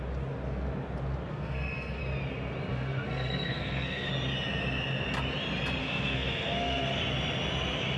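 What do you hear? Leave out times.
Football stadium crowd noise: a steady din of many fans' voices from the stands.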